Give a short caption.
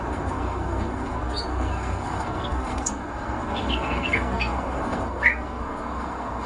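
Caged pet birds chirping in short, scattered calls.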